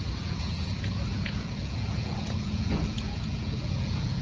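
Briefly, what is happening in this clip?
A motor vehicle engine running steadily with a low hum, with a few faint clicks.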